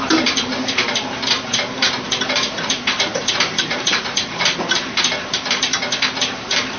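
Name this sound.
clock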